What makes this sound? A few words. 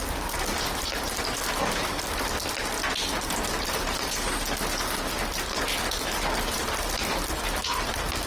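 cat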